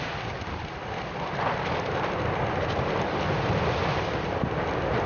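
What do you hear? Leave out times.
Basalt lava flow front creeping forward, heard as a steady low rumble with faint scattered crackling ticks, under wind buffeting the microphone.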